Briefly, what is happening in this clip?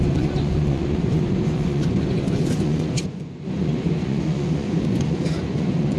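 Jet airliner cabin noise during taxi: a steady engine hum heard from inside the cabin.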